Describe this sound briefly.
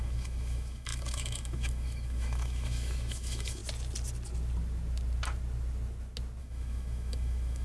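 Small clicks and faint scraping as a thin metal tool and gloved fingers handle the edge and flex cable of a replacement iPad screen.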